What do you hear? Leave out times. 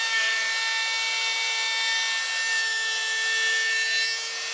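DeWalt DWP611 compact router starting with a quick rising whine and running at high speed, its bit plunging into and cutting a round hole in a wooden board.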